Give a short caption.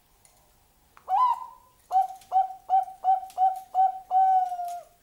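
Bangkok-bred zebra dove (perkutut) cooing.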